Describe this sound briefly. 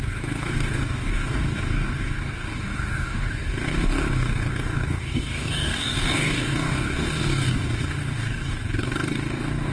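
Dirt bike engine running while riding along a rough dirt trail, its pull changing with the throttle, with wind rushing over the helmet-mounted microphone.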